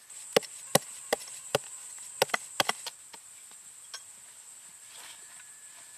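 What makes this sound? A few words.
knocking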